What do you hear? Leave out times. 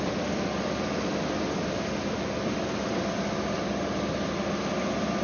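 Steady drone of heavy machinery with a thin high whine.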